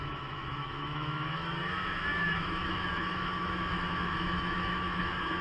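Snowmobile engine running under way along a trail, its pitch stepping up about one and a half seconds in and then holding steady. The sound is muffled by a waterproof camera housing.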